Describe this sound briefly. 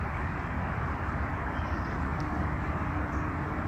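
Steady outdoor rushing background noise, with faint, brief high chirps and ticks of small birds scattered through it.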